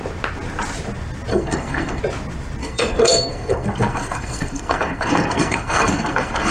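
Metal tools clinking and knocking against a flywheel puller as it is set up and tightened, with one loud ringing metal clank about two and a half seconds in and quicker clicking near the end.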